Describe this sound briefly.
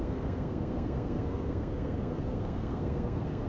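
Loud, steady rush of wind over the microphone on a Bajaj Dominar 400 held at full throttle at about 155 km/h, with its single-cylinder engine droning steadily underneath.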